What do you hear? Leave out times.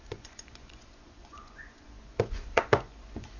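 Cardboard packaging being handled: the card insert of an iPhone box lifted out by its tab.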